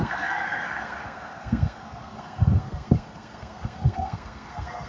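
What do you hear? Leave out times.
Wind buffeting the microphone over passing road traffic.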